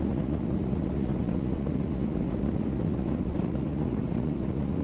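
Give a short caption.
Boeing 737-800 jet engines heard from inside the cabin.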